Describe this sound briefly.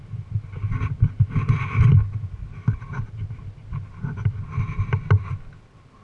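Suzuki RM-Z250 dirt bike's four-stroke single-cylinder engine running at low revs over rough ground, heard from a helmet camera, with several sharp knocks.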